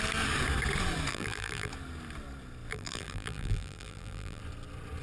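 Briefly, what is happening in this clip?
Snowmobile engine running through deep powder, its pitch rising and falling with the throttle.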